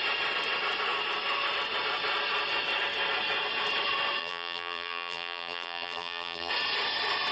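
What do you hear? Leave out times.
HO-scale model passenger train running steadily on track: a continuous whirring, rattling rumble of small wheels and mechanism on the rails.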